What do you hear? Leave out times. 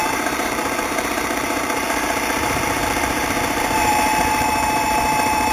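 Hydraulic pump of a radio-controlled miniature CAT 320 excavator running with a steady buzzing whine, its pitch shifting as the boom and bucket move.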